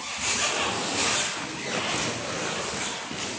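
Rustling movement noise, with two louder bursts, one about half a second in and one about a second in.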